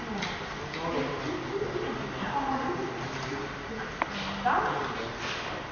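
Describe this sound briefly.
Indistinct voices talking in a large hall.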